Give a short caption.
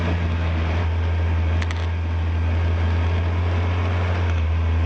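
A 1972 BMW R75/5's air-cooled flat-twin engine running hard at racing speed, heard from on board with wind rush. It eases off for a corner.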